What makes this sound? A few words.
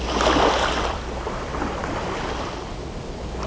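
sea waves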